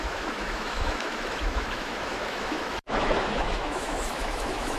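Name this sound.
stream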